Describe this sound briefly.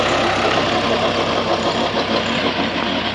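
Swaraj 744 tractor's diesel engine running steadily under load while it drives a rotavator tilling the soil.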